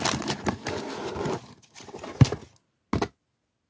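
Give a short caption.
Crinkling and rustling of clear plastic packaging as a box of washi tape and sticker packs is unpacked by hand, in irregular bursts with a few sharp crackles.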